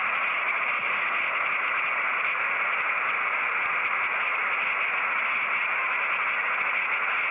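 Fast-flowing floodwater rushing through a street in a loud, steady torrent.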